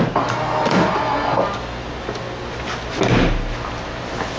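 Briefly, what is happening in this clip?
Range Rover door and its electric power side step being worked: a series of sharp clicks and thunks, six or seven in all.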